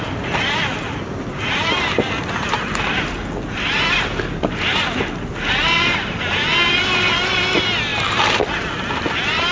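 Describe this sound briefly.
Small electric gear motors of remote-control toy construction vehicles whining in short bursts, their pitch rising and falling as the arm and wheels are driven, with a couple of sharp plastic knocks.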